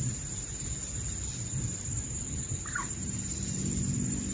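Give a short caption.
Steady high-pitched insect trill from the surrounding vegetation.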